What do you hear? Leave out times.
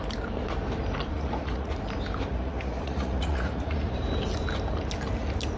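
A person chewing food close to the microphone: irregular wet clicks and smacks of the mouth, over a steady low hum.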